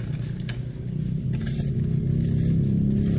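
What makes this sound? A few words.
engine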